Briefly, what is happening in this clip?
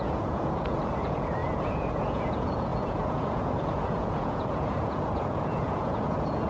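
Steady outdoor background rumble, with faint, brief chirps of small birds now and then.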